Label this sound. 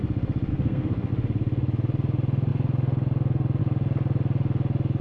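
motorcycle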